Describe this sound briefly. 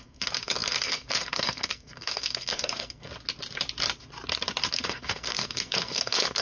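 A few scattered clicks from a clear plastic clamshell being handled.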